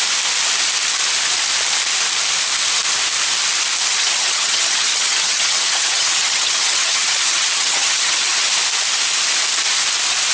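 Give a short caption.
Steady rain falling, an even hiss with the odd sharper drop tick.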